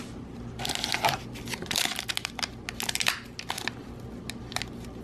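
Foil wrapper of a Pokémon trading-card booster pack being crinkled and torn open by hand: an irregular run of sharp crackles and rips, starting about a second in.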